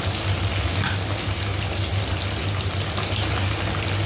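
Chicken pieces deep-frying in hot sunflower oil in a pan, the oil sizzling steadily with scattered crackles, one sharper click about a second in, over a low steady hum.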